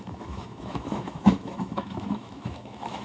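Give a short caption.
Cardboard shipping box being handled and opened by hand: irregular rustling and scraping of the cardboard with scattered light knocks.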